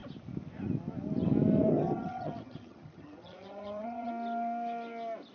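Cattle bawling: two long moos, the first rising in pitch before it holds, the second held steady for about two seconds.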